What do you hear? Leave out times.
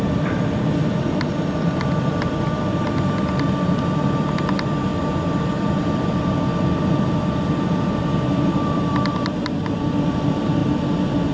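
Steady mechanical rumble of running machinery with a faint steady whine, and a few light clicks.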